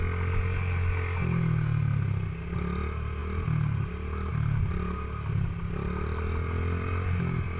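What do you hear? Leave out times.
Small dirt bike engine running while the bike is ridden.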